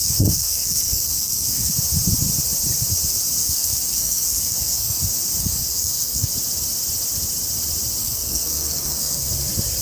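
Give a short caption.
A steady high-pitched insect chorus.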